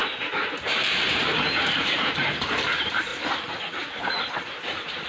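German Shepherd dogs panting in quick, irregular breaths, loudest from about a second in to halfway through.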